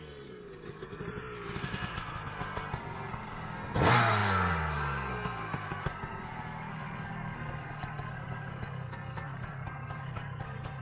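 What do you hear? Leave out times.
Enduro motorcycle engines running and revving, their pitch rising and falling.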